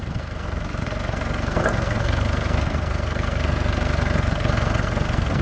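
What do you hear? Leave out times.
2000 New Holland TL80 tractor's 238.6 cubic-inch diesel engine running steadily, with its front Sweepster hydraulic broom turning and brushing over gravel. One sharp click late on.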